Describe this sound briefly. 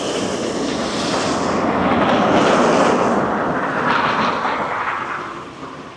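A vehicle passing close by.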